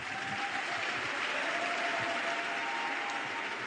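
A congregation applauding steadily after a prayer ends.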